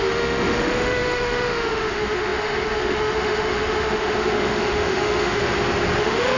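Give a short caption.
ZMR250 quadcopter's brushless motors and 5x4 props whining, recorded by the onboard camera, with a haze of noise behind. The pitch rises and falls with the throttle, with several sharp dips and surges.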